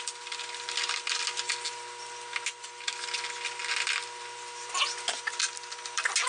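Screwdriver working Torx screws out of a Ryobi BP42 backpack leaf blower's plastic engine shroud: irregular clicks and scrapes of the tool on the screw heads and plastic, over a faint steady hum.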